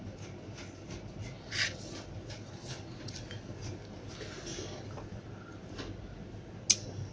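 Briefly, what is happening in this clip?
Light clicks and taps of an opened smartphone and metal tweezers being handled on a workbench.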